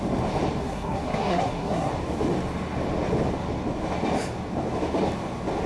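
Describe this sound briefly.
Taiwan Railway EMU700 electric commuter train running at speed, heard from inside the passenger car: a steady rumble of wheels on rail over a low hum, with scattered clicks as the wheels pass over rail joints.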